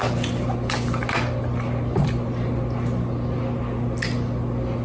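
A handful of sharp clicks and light taps from handling a foil-lined takeout tray and a plastic water bottle at a table, spaced irregularly over a steady low electrical hum.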